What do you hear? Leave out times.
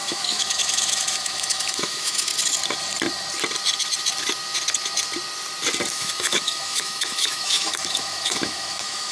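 Bench handling sounds of cutting black card and fitting it into a 3D-printed plastic camera box: a few separate sharp clicks and knocks.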